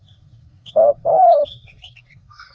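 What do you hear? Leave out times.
A decoy spotted dove cooing.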